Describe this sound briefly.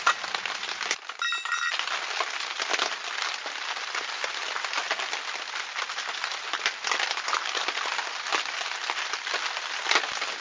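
Heavy rain falling on the tent: a steady hiss made of countless small drop ticks.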